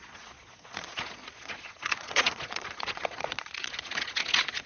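Plastic packaging crinkling and rustling as a filled flour tortilla is folded and rolled on top of it, in irregular crackles that get busier about two seconds in and die away just before the end.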